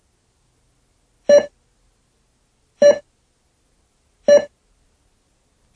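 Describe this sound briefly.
Hospital patient monitor beeping.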